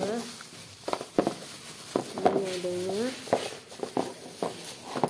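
Clear plastic wrapping crinkling and rustling in irregular crackles as a ring light is unwrapped from its bag. A voice is heard briefly near the start and again midway.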